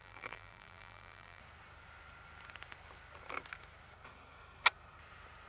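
A few short, sharp clicks, the loudest about five seconds in, over a steady low rumble.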